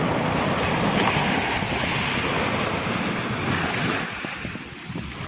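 Sea surf washing onto a shingle beach, with wind on the microphone. The rush eases about two-thirds of the way through and swells again near the end.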